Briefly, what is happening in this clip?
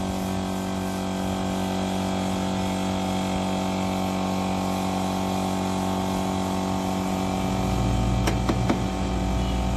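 Small engine-driven air compressor running steadily, feeding a spray gun that hisses as it sprays brown lacquer onto a wooden chair.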